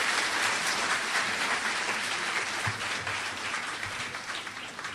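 Audience applauding, a dense patter of many hands clapping that gradually dies away over the last couple of seconds.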